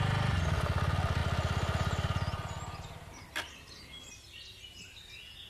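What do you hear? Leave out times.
Motorcycle engine idling with an even beat.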